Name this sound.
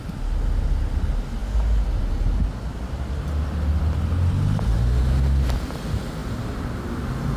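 traffic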